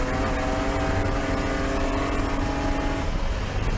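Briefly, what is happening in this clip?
BMW race car's straight-six engine at racing speed, heard from inside the stripped cockpit.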